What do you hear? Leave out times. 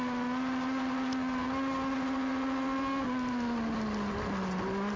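Legend car's Yamaha motorcycle engine, heard from inside the cockpit while racing laps on a dirt oval.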